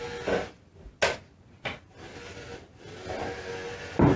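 Milk, oil and egg mixture poured from a glass measuring cup into a glass bowl of flour and cocoa, with soft pouring and handling noises and a few light clicks. There is a louder knock about four seconds in.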